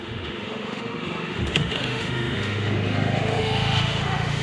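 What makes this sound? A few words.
engine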